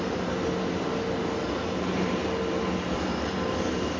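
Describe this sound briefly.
Kintetsu electric train creeping into a station platform.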